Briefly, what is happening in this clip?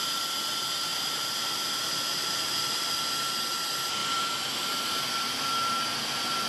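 PPR pipe extrusion line running: the steady whir of its extruder motors, pumps and vacuum sizing tank, with a thin high whine running through it.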